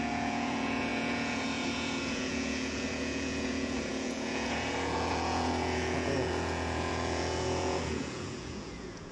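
An engine running steadily, a deep hum with a few small changes in pitch, which stops about eight seconds in.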